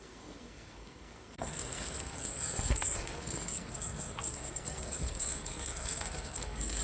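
Soft rustling and light taps of a short-legged cat padding across carpet with a feather wand toy in its mouth, the wand trailing along the floor. A high, steady buzzing hiss runs underneath from about one and a half seconds in.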